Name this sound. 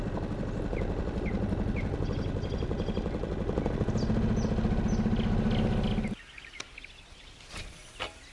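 engine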